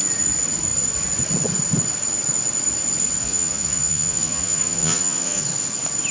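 Insects droning in the trees: one steady, unbroken high-pitched tone that holds throughout, over a low outdoor background. A short falling chirp comes near the end.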